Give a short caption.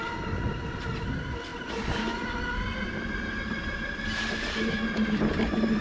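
Coyote electric ATV running along a dirt trail: its electric drive whining in a steady stack of tones that slowly rises in pitch as it gathers speed, over a rumble from the tyres, with a few knocks as it bounces over bumps.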